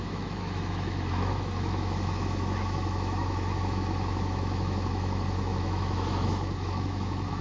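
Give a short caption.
JCB 3DX Xtra backhoe loader's four-cylinder diesel engine running with a steady low drone as the machine works its front bucket through deep pond mud.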